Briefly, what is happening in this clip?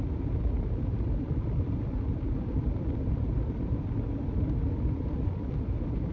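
Steady rumble of road and engine noise inside a moving car's cabin, with a faint steady hum above it.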